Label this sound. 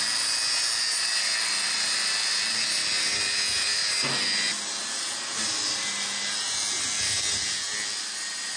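circular saw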